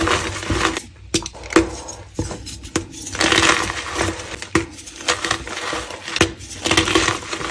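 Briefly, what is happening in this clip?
Dyed gym chalk crushed and crumbled between bare hands.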